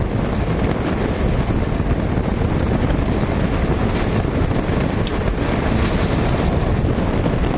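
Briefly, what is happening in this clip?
Wind buffeting the microphone over the steady rumble and rattle of an unpowered billy kart's wheels rolling over a dirt road.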